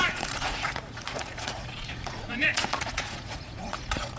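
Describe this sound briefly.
Street hockey play on asphalt: hockey sticks clacking sharply and often against the ball and the pavement, with players' indistinct shouts now and then.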